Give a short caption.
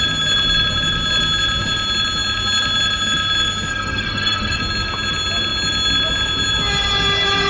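Level-crossing warning signal sounding as a steady ringing tone while the crossing is closed for an approaching train, over a low rumble.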